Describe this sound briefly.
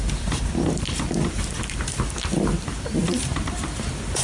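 Cocker spaniel puppies play-fighting, giving short, faint growls.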